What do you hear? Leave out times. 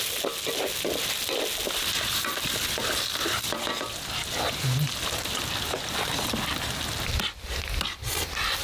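Sliced onion and whole spices sizzling in hot oil in an iron wok over a wood fire.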